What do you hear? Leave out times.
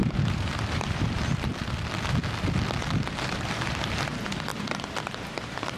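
Rain falling steadily, with many sharp raindrop ticks close by.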